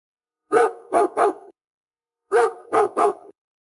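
A dog barking in two bursts of three barks, the second burst a match of the first.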